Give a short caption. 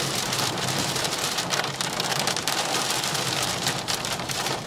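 Rain falling on a car's roof and windscreen, heard from inside the cabin while driving: a dense hiss with fine drop clicks.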